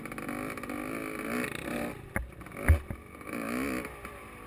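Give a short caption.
Gas Gas EC 250 enduro motorcycle ridden hard on a sandy track, its engine revving up and falling back again and again through the gears, with sharp low thumps as the bike hits bumps.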